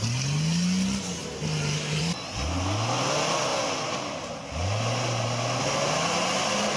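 Off-road competition vehicle's engine revving hard in repeated bursts, the pitch climbing quickly each time and then holding, about three times, with a higher whine rising and falling alongside.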